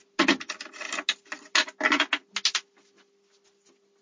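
Knocks and clatter of wooden pieces and a sharpening-stone holder being picked up and set down on a wooden workbench, in several quick groups that stop about three seconds in. A faint steady hum lies underneath.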